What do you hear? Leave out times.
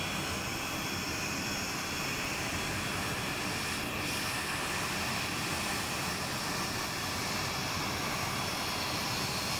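Twin turbofan engines of a Cessna Citation XLS+ business jet running at taxi power as the jet rolls by.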